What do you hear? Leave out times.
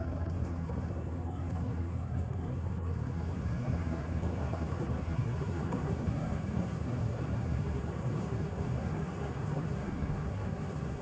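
A 2019 Massey Ferguson 4709 tractor's diesel engine running steadily.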